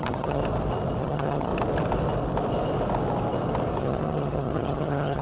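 Loud, steady road and engine rumble of a moving car, heard from inside the cabin through a dashcam's microphone, with scattered light clicks and rattles.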